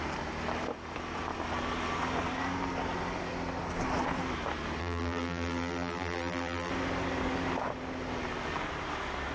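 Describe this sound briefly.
Jeep engine running at low revs, its pitch wavering, as the Jeep crawls over a rocky dirt trail, with scattered crunches and knocks of the tyres on gravel and rocks.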